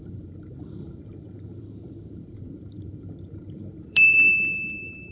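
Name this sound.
ding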